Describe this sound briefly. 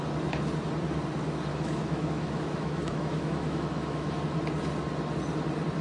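Steady hum of a kitchen fan, with faint scattered clicks of a large chef's knife cutting through fish steaks onto a plastic cutting board.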